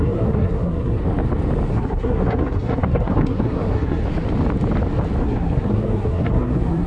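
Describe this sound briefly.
Wind blowing over the microphone of a camera on a road bike riding at race speed: a steady, loud low rumble that does not let up.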